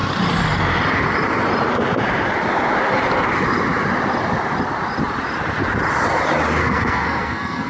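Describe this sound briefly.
Road traffic.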